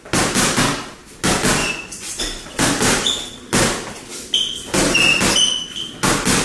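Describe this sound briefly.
Boxing gloves striking a freestanding reflex punching bag.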